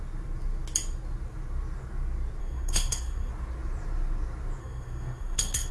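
Spoon clinking against dishes while chocolate sauce is spooned onto a cake: a single clink about a second in, then two quick clinks around three seconds, and two more near the end.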